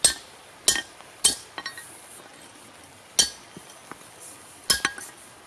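Hammer blows on a steel punch driving a hole through a steel nail-header blank, which rests on a stone: six sharp, ringing metallic clinks at uneven intervals, with a few lighter taps between them.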